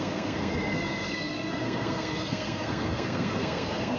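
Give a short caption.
Intermodal freight train's well cars rolling past close by: steel wheels rumbling and clacking on the rails, with thin, high-pitched wheel squeal running through it.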